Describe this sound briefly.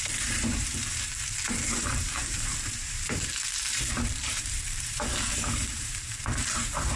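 Rice and boerewors pieces sizzling in a wok as a wooden spatula stirs and tosses them, with repeated irregular scrapes against the pan over a steady frying hiss.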